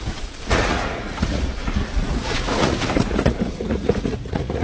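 Cardboard shoe boxes and flattened cardboard being shifted and handled: rustling and scraping, with small knocks and clicks throughout.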